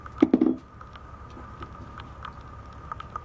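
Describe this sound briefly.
A small ceramic dish knocking and clattering on a vinyl floor as a Maltese puppy paws at it and bites its rim: irregular knocks and scrapes, a few much louder than the rest. A faint steady high whine runs underneath.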